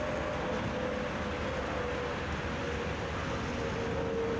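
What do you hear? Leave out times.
Airbus A319-112's twin CFM56 turbofan engines droning overhead as the airliner climbs away on a go-around, with a steady tone that slowly falls in pitch as it passes.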